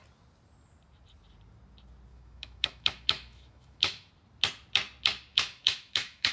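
Hammer driving a nail through a wooden 1x2 crosspiece into the leg of a homemade A-frame level: a dozen or so sharp blows starting about two and a half seconds in, first a few uneven taps, then a steady run of about three blows a second.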